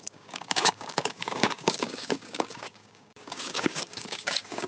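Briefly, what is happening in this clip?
Cardboard box flaps and plastic wrapping rustling and crinkling as an item is unpacked, with many small crackles and clicks.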